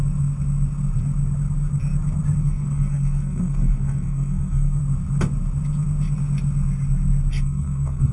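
Boat engine running steadily at trolling speed: a constant low drone and hum. A single sharp click about five seconds in.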